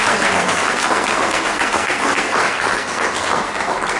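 Audience applauding: dense clapping from a room full of people, tapering in the last half-second before stopping abruptly.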